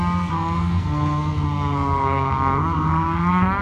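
Toyota AE86 Corolla engine revving while the car drifts. It holds a steady pitch for the first couple of seconds, then climbs in pitch over the second half with a brief stumble partway.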